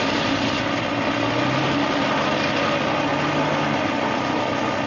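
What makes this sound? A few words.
horn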